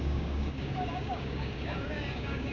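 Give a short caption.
Steady low drone of sugar factory machinery and idling heavy vehicles in a cane yard, shifting in level now and then, with voices calling out briefly here and there.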